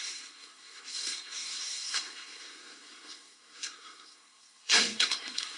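Compound bow shot about five seconds in: one sharp, loud crack of the string's release, followed by several quick, smaller clicks and rattles. Faint rustling comes before it.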